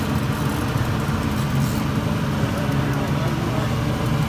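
Boat motor running steadily at trolling speed, a continuous low rumble with a faint hum.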